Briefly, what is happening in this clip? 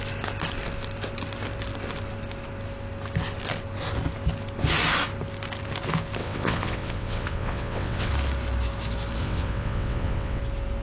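Hands rubbing, scooping and squeezing loose powdered gym chalk.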